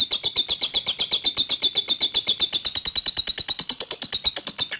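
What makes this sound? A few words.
lovebird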